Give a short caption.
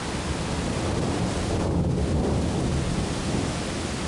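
Thunder rumbling over heavy, steady rain, with two louder rolls.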